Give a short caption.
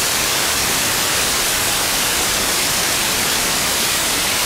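Loud, steady static hiss like white noise, strongest in the high end, with no change in level or character.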